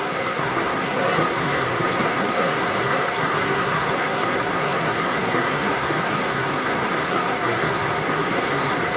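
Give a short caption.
Steady hiss and hum of a commercial kitchen's gas burners and fans over boiling stockpots.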